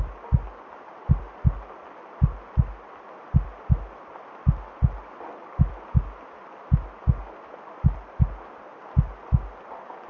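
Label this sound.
heartbeat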